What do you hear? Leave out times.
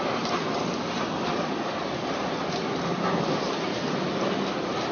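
Steady rain falling: an even hiss with many small drop ticks scattered through it.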